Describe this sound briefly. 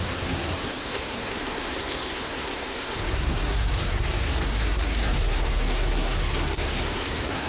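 Heavy rain falling steadily as an even hiss.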